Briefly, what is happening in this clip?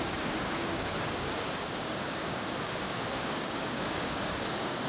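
Ocean surf.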